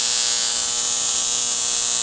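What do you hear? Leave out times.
Spark gap of a Lodge syntonic Leyden jar oscillator firing continuously as the Leyden jars charge and discharge. It makes a steady, harsh electrical buzz with a mains-pitched hum under it, the sound of the transmitter oscillating and sending out radio waves.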